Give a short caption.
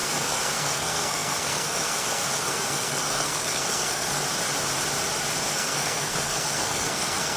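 Torrential rain pouring down, a loud and steady rushing hiss.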